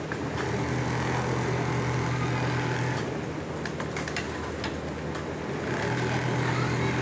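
Large-format programmable pattern sewing machine stitching fabric held in a template, its motor and needle running with a steady hum that eases off for a few seconds midway and then picks up again.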